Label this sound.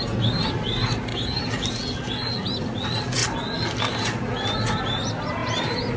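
pigeon squab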